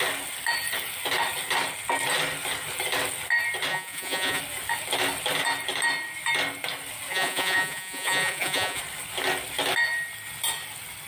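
A steel spoon scrapes and clinks against the inside of a steel pot, several strokes a second, as onion masala is stirred, with the masala sizzling underneath. A sharper clink comes near the end, then the stirring stops.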